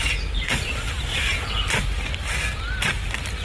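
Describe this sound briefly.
A long-handled digging tool chopping into dry, grassy soil while a hole is dug out.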